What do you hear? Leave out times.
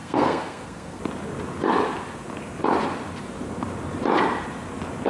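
Tennis rally: a serve.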